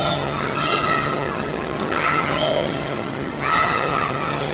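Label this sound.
child voice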